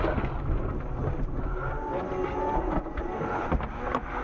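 A car ploughing off a snowy road after a crash: a low rumble that dies away over about two seconds as it comes to rest, leaving a quieter hum with scattered clicks and one sharp knock near the end.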